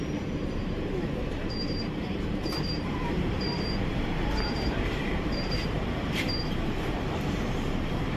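Steady running noise inside a Kolkata Metro carriage at a station stop, with the door warning beeper sounding six short high beeps about a second apart as the doors stand open.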